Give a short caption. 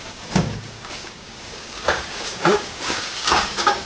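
Irregular knocks and clatter of metal tools being handled and set down, a circular saw among them laid on a pile of tools. A few short pitched squeaks or whines are mixed in.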